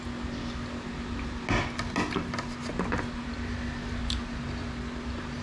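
Metal fork clinking and scraping against a ceramic plate while cutting a tuna steak: a sharp clink about one and a half seconds in, another half a second later, then a few lighter taps.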